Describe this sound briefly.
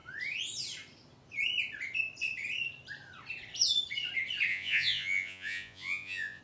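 Caged orange-headed thrush (punglor) singing.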